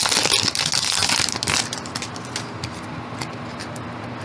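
Foil booster-pack wrapper crinkling and tearing as it is pulled open at its crimped seam, for about the first two seconds. After that it goes quiet apart from a few faint ticks.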